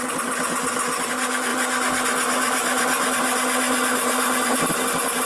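Small DC motor driving a 3D-printed plastic worm-drive gearbox, running steadily with a rough, noisy grind from the printed gear teeth, which the maker puts partly down to the print quality.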